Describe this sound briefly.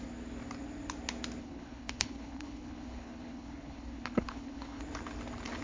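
Plastic marker caps and barrels clicking and clattering against each other as the markers are handled in a fabric pouch, with soft cloth rustling, over a steady low hum.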